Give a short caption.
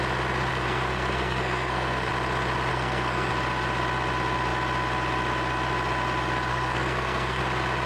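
Kubota B7800 tractor's three-cylinder diesel engine running at a steady speed while the backhoe's hydraulics are worked. A few steady whining tones sit above the engine note.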